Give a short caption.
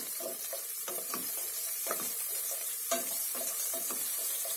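Chopped onions sizzling in hot oil in a nonstick pan: a steady hiss that grows a little louder, with frequent short clicks and pops.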